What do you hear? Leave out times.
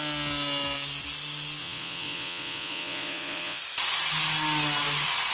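Angle grinder with a cut-off disc running and cutting through a plastic car bumper, a steady motor whine.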